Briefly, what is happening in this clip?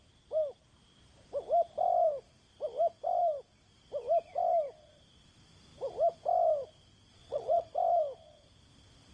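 Dove cooing.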